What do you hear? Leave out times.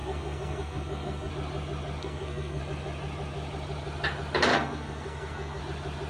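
Motor grader's diesel engine idling with a steady, even pulse.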